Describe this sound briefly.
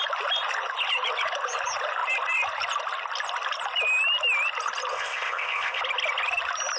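Songbird recording, played as a lure for orange-headed thrushes: many quick whistles, chirps and short warbled glides over a dense, continuous chattering hiss.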